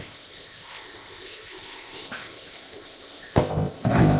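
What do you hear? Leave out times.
Water running steadily from a kitchen tap into a sink.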